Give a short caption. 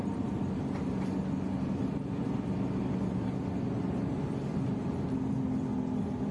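Inside the cabin of a Transjakarta city bus, the engine runs with a steady low rumble whose pitch drifts slowly.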